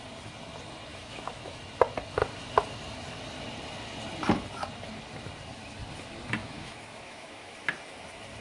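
Light clicks and knocks of kitchen items against a bowl as cornstarch is tipped into water and mixed in. A quick run of four comes about one and a half seconds in and the loudest knock near the middle, then single ones every second or so, over a faint steady hiss.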